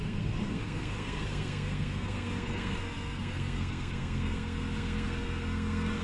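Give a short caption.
Yamaha motorcycle engine running at road speed under the rider, with wind rush on the helmet-mounted microphone; the engine note rises and falls gently as the throttle is opened and eased.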